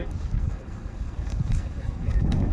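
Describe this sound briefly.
Wind buffeting the microphone on an open river.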